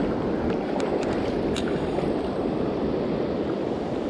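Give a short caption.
Steady rush of fast river current around a wading angler.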